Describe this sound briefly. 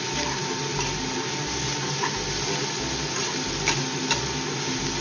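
Fried noodles and shredded vegetables sizzling in a hot non-stick wok while being stirred and tossed with a spatula.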